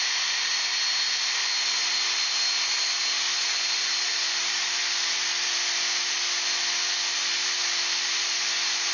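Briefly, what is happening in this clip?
Work Sharp Ken Onion Edition belt sharpener running with an abrasive belt grinding a steel chisel edge: a steady motor whir over a continuous hiss.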